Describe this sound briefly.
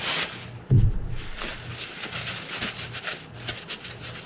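Paper towel rubbing and rustling as it wipes the inside of a Fin-Nor Offshore 7500 reel's metal spool.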